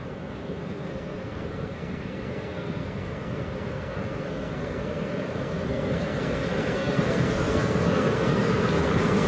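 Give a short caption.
Steam locomotive 477.043 (ČSD class 477.0) running past at slow speed with a train of passenger coaches, wheels rolling over the rails and points.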